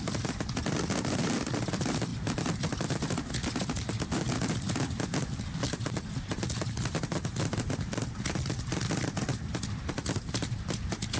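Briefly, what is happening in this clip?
Fireworks finale barrage.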